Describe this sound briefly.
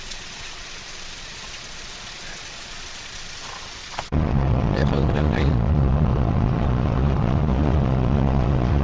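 Steady hiss of water spilling and splashing down a roadside rock face.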